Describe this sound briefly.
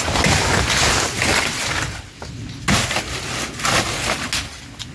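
A small, sharp hand cutting tool snipping through plant stems.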